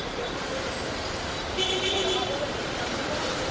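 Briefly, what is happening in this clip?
Busy street traffic noise among queued auto-rickshaws.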